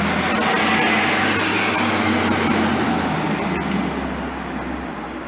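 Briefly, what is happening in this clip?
2006 Blue Bird Xcel 102 CNG bus with a John Deere 6081H engine driving past and pulling away: a steady low engine drone with a faint high whine.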